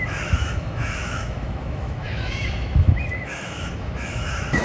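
A crow cawing: harsh calls in quick runs of about three, with a rasping call about halfway through.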